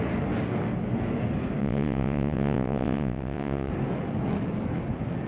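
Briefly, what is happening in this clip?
Boeing F-15SG fighter's twin General Electric F110 turbofans heard in flight during a steep climb.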